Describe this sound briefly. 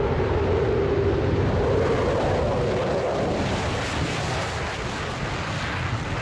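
Fighter jet's engines running loud as it takes off and climbs away.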